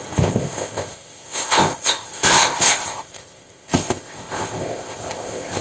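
Plastic packaging crinkling and rustling in irregular bursts as fan parts are handled and pulled from their cardboard box, loudest about two and a half seconds in, with a sharp click near four seconds.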